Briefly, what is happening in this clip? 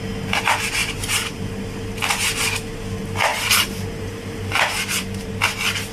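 Chef's knife cutting through soft roasted orange bell pepper and tapping on a wooden cutting board, in irregular strokes, over a faint steady hum.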